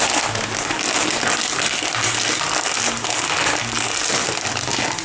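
Zucchini and chicken in a creamy sauce simmering in a pan on the hob, a steady run of small crackles and pops.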